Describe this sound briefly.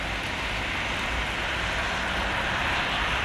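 Distant diesel-hydraulic freight locomotive and its wagons approaching, a steady noisy rumble that slowly grows louder as the train draws closer.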